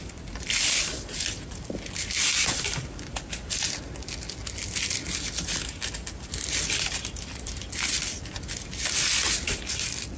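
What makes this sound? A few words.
paper yarn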